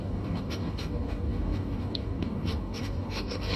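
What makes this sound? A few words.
cat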